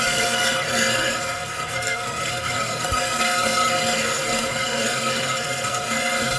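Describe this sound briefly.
Covington Engineering lapidary saw's diamond blade cutting into a slab of labradorite, hand-fed: a steady whir with a high hiss of the stone being cut.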